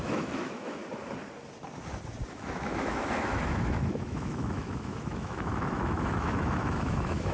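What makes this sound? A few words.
wind and skis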